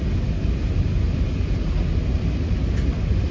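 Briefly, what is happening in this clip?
Steady low rumble of an Airbus A380 cabin on final approach, engine and airflow noise heard from a passenger seat.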